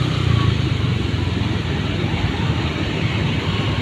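Motorcycle engines running on a road at slow riding speed: a steady low engine hum with an even hiss of road and wind noise over it.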